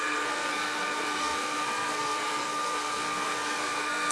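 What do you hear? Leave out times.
Handheld hair dryer running steadily: an even rush of air with a constant low hum and a higher whine.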